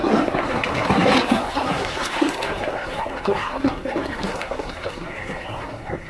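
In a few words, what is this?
sea waves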